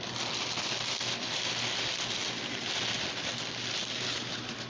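Thin plastic grocery bag crinkling and rustling as a hand rummages around inside it, a dense run of small crackles.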